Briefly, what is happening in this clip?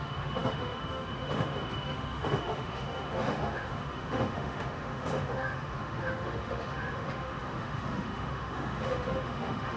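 JR East E721 series 1000 subseries electric train running along the line, heard from inside the motor car KuMoHa E721-1018. There is a steady rumble of wheels on rail, with irregular knocks from the track and a faint steady hum.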